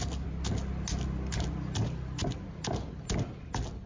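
Knife chopping on a cutting board in a steady rhythm, about two sharp strokes a second.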